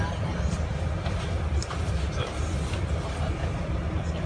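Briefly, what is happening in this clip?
Passenger boat's engine running with a steady low rumble, heard from inside the boat's cabin as it cruises along the river.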